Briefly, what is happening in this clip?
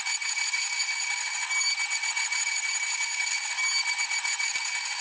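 6040Z CNC router's spindle and end mill cutting aluminium.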